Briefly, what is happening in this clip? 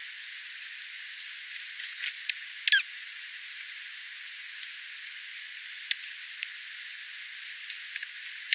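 Small ground-feeding songbirds (dark-eyed juncos and sparrows) giving short, high chip calls over a steady hiss, with scattered sharp clicks and taps as they peck seed on gravel.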